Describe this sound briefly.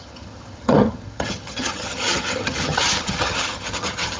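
Cardboard box being opened by hand.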